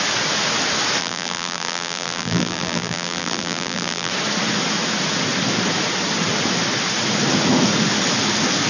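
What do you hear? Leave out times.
Heavy rain pouring steadily onto a paved street and driveways, an even hiss with a few brief low swells under it.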